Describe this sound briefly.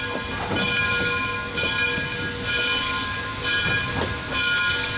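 Steam locomotive working.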